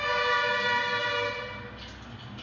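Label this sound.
horn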